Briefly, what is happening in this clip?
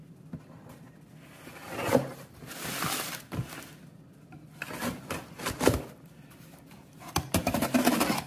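A cardboard shipping box being opened by hand: a knife slicing through packing tape, the flaps pulled open and the cardboard rustling and scraping, in irregular bursts with a few sharp knocks.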